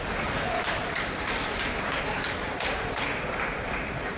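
Table tennis ball clicking back and forth in a rally: about seven sharp ticks over two and a half seconds as it strikes the paddles and the table, over a faint murmur of the hall.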